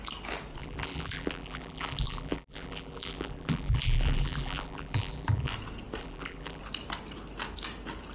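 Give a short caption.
Close-up chewing and crunching: a person eating raw vegetables such as bitter gourd and cucumber, with raw beef liver, with many irregular crisp crunches and wet mouth clicks.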